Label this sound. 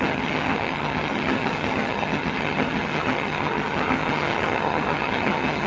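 passenger train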